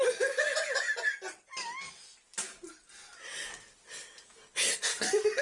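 A person laughing in high-pitched, choppy giggles, in a burst at the start and again near the end.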